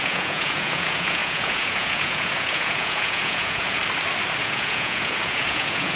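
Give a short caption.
Heavy rain pouring steadily, with water streaming off a roof edge and splashing onto the paving below.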